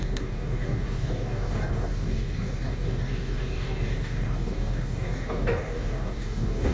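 Steady low drone of a party fishing boat's engine running, with wind on the microphone.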